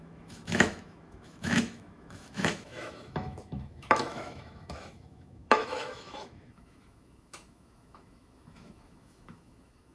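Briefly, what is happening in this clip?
Kitchen food-preparation sounds.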